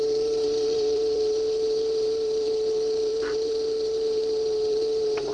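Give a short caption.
Small electric motor of an OO-gauge model locomotive's drive unit, run on test track.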